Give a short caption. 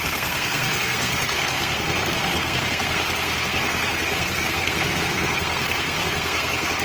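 Tilting-drum concrete mixer's engine running steadily, with the drum turning as it is loaded with gravel and sand.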